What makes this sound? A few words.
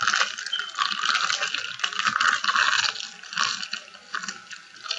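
chewing seaweed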